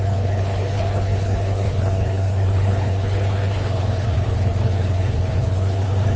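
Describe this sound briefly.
Echo two-stroke string trimmer running at full throttle, its line cutting grass along a concrete sidewalk edge.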